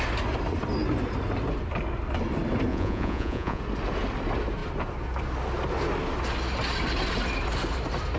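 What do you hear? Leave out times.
Passenger cars of a steam-hauled train rolling past close by: a steady, loud rumble of steel wheels on the rails.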